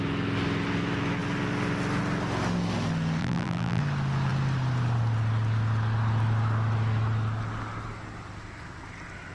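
Ford F100 pickup's 4.6-litre V8 driving past: the engine note holds steady, drops in pitch in a few steps just after the truck passes, then fades as the truck pulls away down the road.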